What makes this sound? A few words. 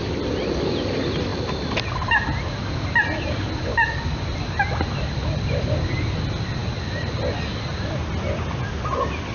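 insect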